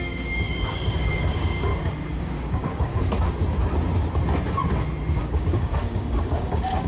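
Hiroshima Electric Railway 5100-series Green Mover Max low-floor tram pulling away and rolling past. It gives a steady low rumble, with its wheels clattering over the rail joints and points, and a faint wheel squeal about half a second in.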